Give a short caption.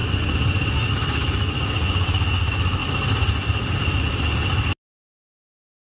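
Small gasoline engine of an amusement-ride car idling, heard from the driver's seat as a steady low rumble with a faint high whine.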